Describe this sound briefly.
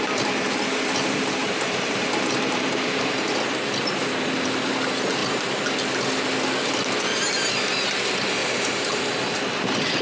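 Excavator's diesel engine running steadily, with scattered clicks and clanks of machinery.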